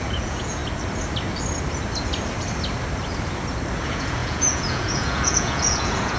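Outdoor wetland ambience: a steady low rumble with small birds chirping in short high notes, more of them in the second half.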